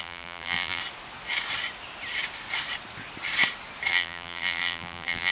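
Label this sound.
tool scraping soil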